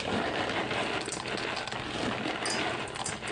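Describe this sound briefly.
Frozen green peas poured from a plastic bag into a stainless steel mixing bowl: a dense run of small clicks and rattles as the hard peas land.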